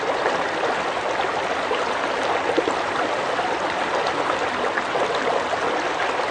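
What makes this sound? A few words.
stream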